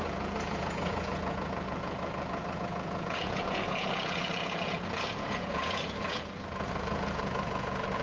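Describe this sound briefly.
A tow truck's diesel engine idling steadily, with people talking over it at times.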